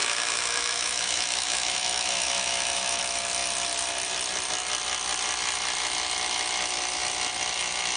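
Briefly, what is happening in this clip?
Cordless impact driver on high speed, hammering continuously as it drives a 12-inch construction screw into wood. Its pitch sags slightly as the screw sinks deeper.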